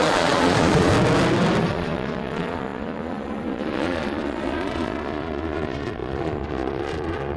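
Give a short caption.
Lockheed Martin F-22 Raptor's twin Pratt & Whitney F119 turbofan engines at high power during its flying display.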